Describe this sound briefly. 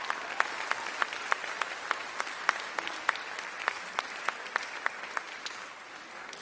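Audience applauding.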